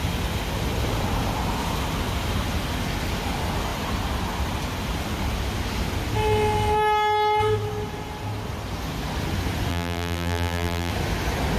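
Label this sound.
train horn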